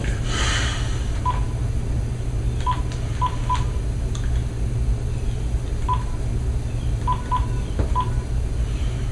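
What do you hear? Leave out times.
Telephone keypad beeps as a number is dialed: about a dozen short beeps of one pitch in uneven groups, over a low steady hum.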